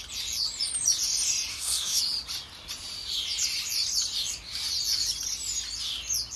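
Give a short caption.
Small garden songbirds chirping and twittering continuously in a dense, overlapping chatter.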